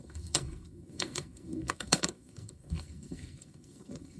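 Scattered small clicks and rustles of a nylon handline being worked by hand, with a few sharper ticks about half a second and two seconds in.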